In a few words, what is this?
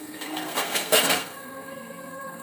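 steel bowl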